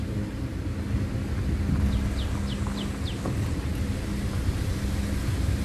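Safari vehicle's engine running steadily with a low hum while driving. About two seconds in, a bird calls a short run of about five quick, descending high notes.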